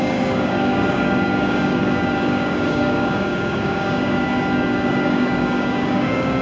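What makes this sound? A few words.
organ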